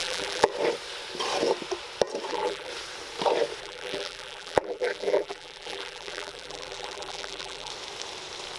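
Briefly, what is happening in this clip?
Chicken masala sizzling in a large metal pot.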